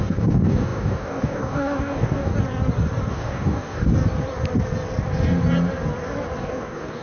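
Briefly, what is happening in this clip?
A honeybee colony humming steadily on an open hive frame. A few louder low rumbles break in.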